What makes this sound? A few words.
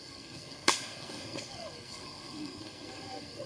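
monkey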